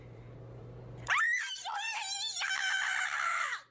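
A woman screaming in a very high-pitched, shrill voice with wavering pitch for about two and a half seconds. The scream starts about a second in over a low steady hum and stops just before the end.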